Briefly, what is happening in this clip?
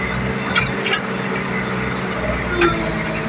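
JCB backhoe loader's diesel engine running steadily under hydraulic load as the backhoe arm digs, with a few short knocks.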